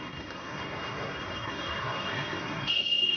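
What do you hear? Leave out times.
Busy market crowd chatter.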